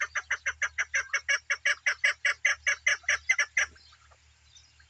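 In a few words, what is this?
chukar partridge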